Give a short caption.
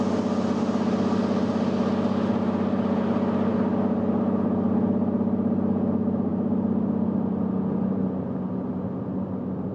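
Cirrus SR22's six-cylinder piston engine and propeller, a steady drone with a strong low hum.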